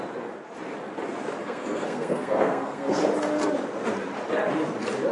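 Indistinct chatter of several people in a crowded room, over a steady background hiss, with no single clear voice.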